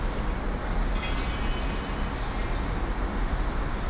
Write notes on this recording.
At the station platform, The train arrives, Walk into the car